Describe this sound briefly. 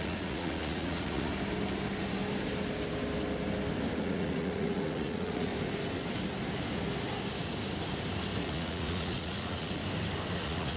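Colas Rail Class 56 diesel locomotive 56113, with its sixteen-cylinder Ruston engine, working a freight train as it approaches and passes.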